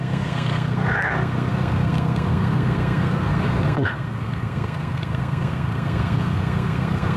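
A steady, low engine hum. About three and a half seconds in, a short sharp sound sweeps quickly down in pitch and is the loudest moment.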